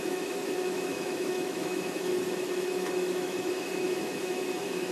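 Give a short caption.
Conveyor pizza oven running: a steady fan and motor hum with a constant tone, broken by a few faint clicks.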